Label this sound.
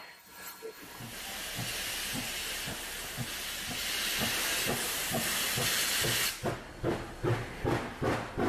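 steam locomotive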